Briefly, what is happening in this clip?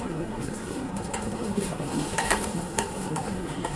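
Marker pen writing on a whiteboard: a scattering of short taps and scratchy strokes over low steady room noise.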